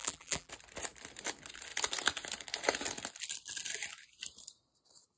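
Crinkling and rustling of a clear plastic packet and its card backing as a sheet of self-adhesive rhinestones is pulled out, a quick run of small crackles that stops a little over two and a half seconds in.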